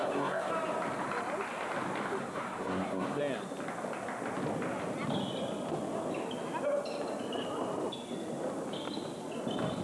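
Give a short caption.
Indistinct chatter from players and spectators echoing in a gymnasium during a basketball game.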